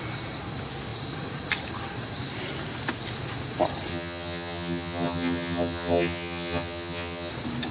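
A faint, steady high-pitched insect chorus of crickets or cicadas buzzing without pause. Two sharp clicks break through in the first half, and a few short, low calls come in the second half.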